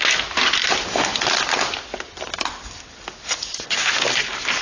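Pages of a LEGO instruction booklet being turned and handled: a run of crisp papery rustles and flicks, busiest in the first two seconds, quieter in the middle, then a few more near the end.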